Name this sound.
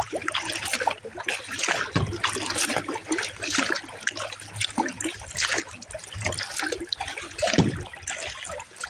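kayak water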